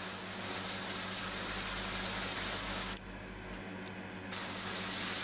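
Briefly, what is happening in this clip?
Airbrush spraying paint in two bursts of hiss.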